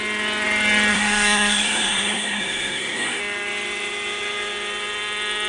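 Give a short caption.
Hirobo Shuttle radio-controlled model helicopter flying, its small two-stroke glow engine and rotor giving a steady high-pitched whine.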